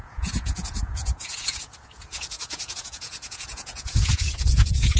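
Aerosol spray paint can spraying plastic parts, hissing on and off in many short bursts.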